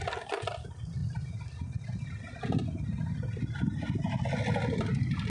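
Wind buffeting the microphone of a moving motorcycle, a heavy, steady rumble over the engine and road noise, with a brief rushing swell about half a second in.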